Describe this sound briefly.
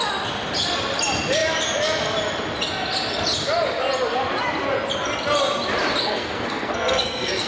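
Basketball game in a large gym: a ball dribbling on the hardwood court amid steady, indistinct shouting and chatter from players and onlookers.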